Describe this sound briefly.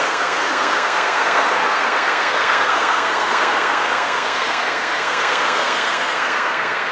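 Jet airliner engines running, a steady rushing noise that swells and eases slowly.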